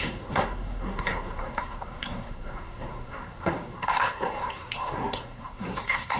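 Scattered clinks and knocks of small bowls and utensils being handled on a kitchen counter, with a few sharper clicks about half a second in, around four seconds in and near the end.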